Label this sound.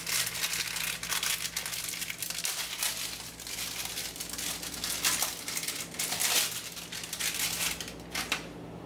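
plastic wrap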